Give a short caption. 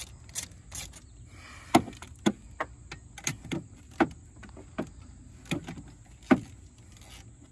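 Hand driver working a hose clamp on a diesel charge pipe, with sharp metallic clicks and scrapes.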